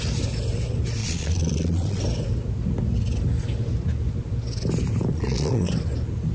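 Domestic cat purring faintly and steadily while it is stroked.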